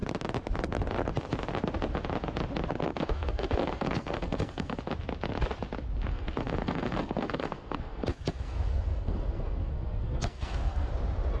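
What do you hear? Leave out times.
Aerial fireworks display: shells bursting in a rapid barrage of bangs and crackling over a low rumble.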